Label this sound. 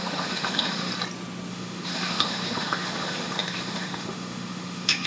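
bong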